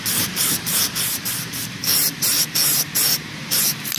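Rust-Oleum Glow in the Dark MAX 2x aerosol spray paint can hissing as the nozzle is pressed, in a run of short sprays with brief breaks.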